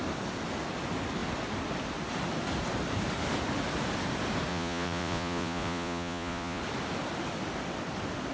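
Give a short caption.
Sea surf.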